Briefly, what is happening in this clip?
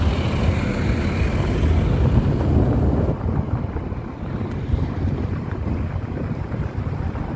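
Steady road noise from a car driving on an unpaved gravel-and-dirt road, with wind rushing over the microphone.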